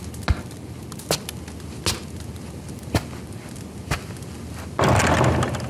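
Slow footsteps, hard soles clicking on a stone floor about once a second, then a louder, longer thud about five seconds in that fades over a second.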